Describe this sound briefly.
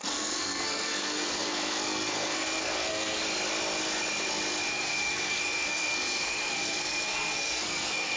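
Parkside cordless impact driver running under load, driving a long hex-head screw through a 13 mm socket into a wooden beam.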